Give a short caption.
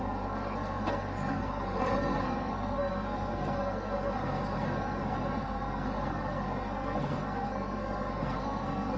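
Massey Ferguson 383 diesel tractor engine running steadily at working speed while mowing pasture with a rotary cutter (bush hog).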